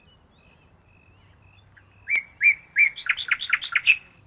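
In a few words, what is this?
bird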